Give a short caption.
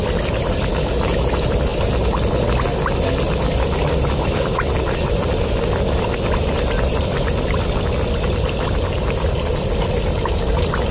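Whole chicken deep-frying in a wok of hot oil: a steady sizzle with scattered small pops and spits.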